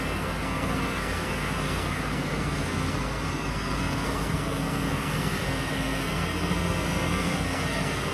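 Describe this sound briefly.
Diesel engines of two tracked excavators, a Daewoo 255LC and a Komatsu PC290, running under load while digging: a steady low drone whose pitch rises and falls a little as the hydraulics work.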